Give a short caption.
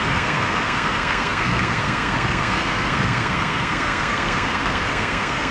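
Steady rain falling during a thunderstorm: an even, unbroken hiss with no thunderclaps.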